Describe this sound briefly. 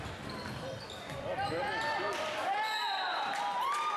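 A basketball bouncing on a hardwood gym floor during play, mixed with players' and spectators' voices calling out in the hall.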